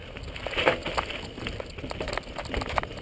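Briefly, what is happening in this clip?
Mountain bike descending a rocky dirt trail: steady tyre and rushing noise with frequent sharp knocks and rattles as the bike runs over rocks and drops.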